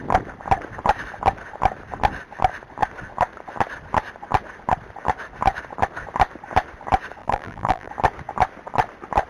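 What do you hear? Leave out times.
Friesian horse's hooves on a paved lane at a trot.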